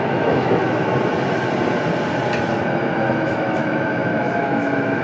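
Onboard running noise of a JR East E233 series electric train, heard inside motor car MoHa E233-7406: a steady rumble of the moving train with faint steady tones over it.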